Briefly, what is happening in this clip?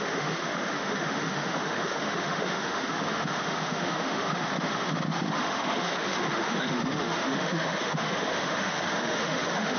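Mountain creek flowing over rocks: a steady rushing wash of water.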